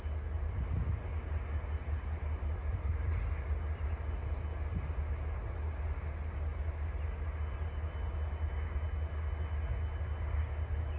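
BNSF diesel locomotives running light at slow speed, their engines giving a steady low rumble with a faint high tone above it.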